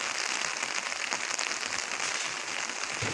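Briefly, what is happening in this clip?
Heavy rain falling steadily, a dense even hiss of drops on leaves, ground and roofs, with now and then a sharper close tap.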